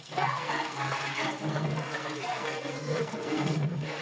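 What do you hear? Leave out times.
Spices and chillies sizzling in hot oil in a large aluminium cooking pot while a long-handled ladle stirs them, with a steady low hum beneath.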